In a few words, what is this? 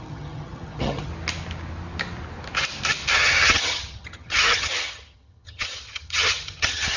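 impact driver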